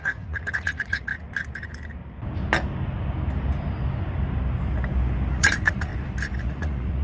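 A ball drops into a small tin bucket with a sharp clink, then rattles against its metal sides in a run of quick clinks that fade over about two seconds. A single knock follows, and later another short run of clinks as the ball rolls about in the bucket.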